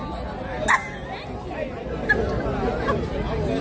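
Chatter of several people talking over one another, with no single voice in front.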